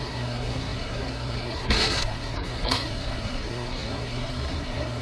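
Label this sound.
hum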